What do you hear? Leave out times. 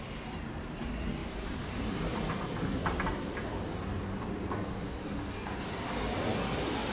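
City street traffic: steady road noise.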